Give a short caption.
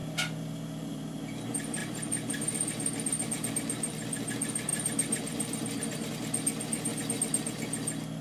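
Sewing machine stitching a topstitch along a fabric collar.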